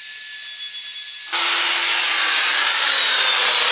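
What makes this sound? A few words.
router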